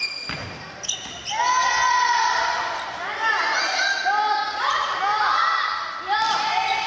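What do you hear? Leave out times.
A group of young children shouting and cheering in high voices during a dodgeball game, many calls overlapping, with the dodgeball now and then thumping on the gymnasium floor.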